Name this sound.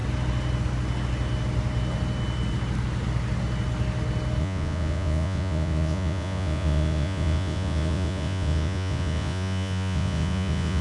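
crane engine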